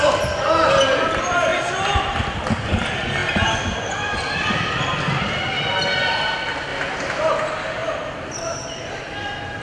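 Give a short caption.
Futsal game sounds in a large echoing sports hall: players calling and shouting to each other, with occasional thuds of the ball being kicked and bouncing on the wooden court.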